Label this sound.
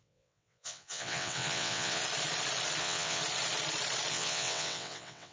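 sewing machine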